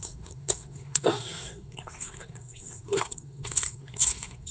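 Hot chips crunching close to the microphone as they are bitten and chewed, in irregular crunches a second or so apart. A steady low hum runs underneath.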